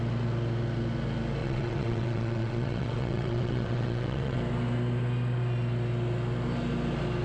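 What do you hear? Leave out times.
Scag V-Ride II stand-on mower running at a constant engine speed with its deck engaged while cutting grass, a steady engine drone that holds one pitch.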